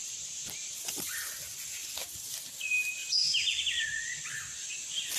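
A bird chirping a quick run of short high notes around the middle, over a steady high insect drone. A few sharp clicks are scattered through, the loudest about a second and a half and a second in and again near the end.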